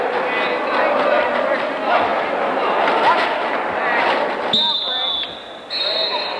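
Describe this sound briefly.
Game sounds of wheelchair rugby on a wooden gym floor: players' indistinct voices throughout.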